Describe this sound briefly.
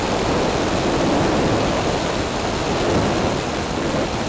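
Steady, loud rush of air over an onboard microphone riding on a large electric RC Piper PA-18 model airplane in flight, mixed with the noise of its spinning propeller.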